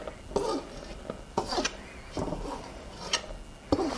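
A metal spoon scraping and tapping inside a stainless steel mixing bowl as powdered sugar and cocoa mix is scooped out. There is a sharp knock at the start and a few lighter clicks later.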